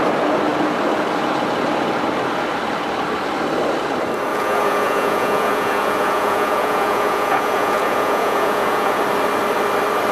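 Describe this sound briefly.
Unlimited hydroplane's turbine engine whining.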